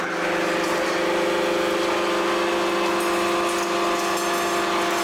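Steady hum of running factory machinery, a motor or pump holding a constant pitch over a background of mechanical noise.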